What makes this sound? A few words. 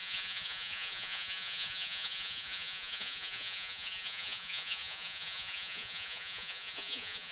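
frying fish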